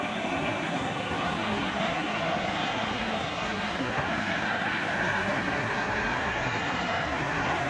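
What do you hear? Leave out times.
Twin Suzuki 140 four-stroke outboard motors running under power as the ski-boat drives out through the surf, mixed with the steady rush of breaking waves.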